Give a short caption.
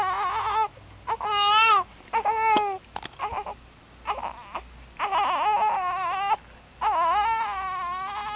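A one-month-old baby crying.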